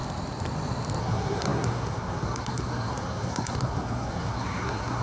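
Wood campfire crackling: scattered sharp pops and snaps, the loudest about two-thirds of the way through, over a low steady rush of the burning logs.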